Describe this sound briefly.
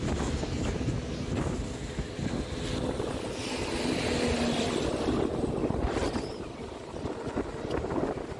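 Passenger train running along the line, heard from on board: a steady rumble with wheels clattering over the track.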